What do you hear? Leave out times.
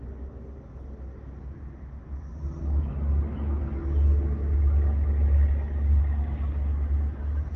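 Outdoor ambience dominated by a loud low rumble.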